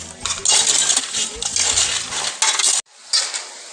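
Metal hoe blade chopping and scraping through weedy soil and rubble, a quick run of scrapes and strikes that cuts off abruptly about three seconds in.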